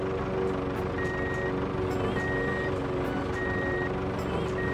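Heavy vehicle's reversing alarm beeping at a steady pace, four single-tone beeps about a second apart, over a steady engine hum.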